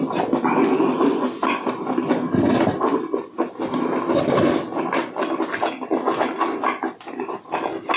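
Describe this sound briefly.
Close-miked chewing and lip-smacking of red-sauced chicken, with frequent wet, sticky clicks of mouth and sauce, mukbang-style.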